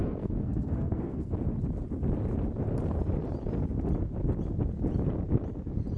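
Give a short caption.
Horse hooves thudding on grass turf, under a steady low rumble of wind on the microphone.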